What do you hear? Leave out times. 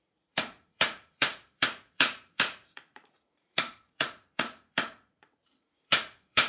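Hand hammer striking red-hot steel on an anvil.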